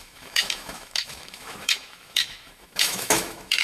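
Wooden sticks used as swords clacking together in a mock sword fight: about ten sharp, irregular knocks.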